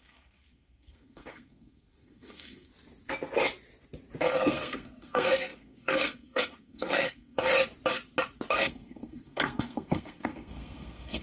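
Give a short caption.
Kitchen knife chopping onion on a wooden cutting board: uneven knocks of the blade striking the board.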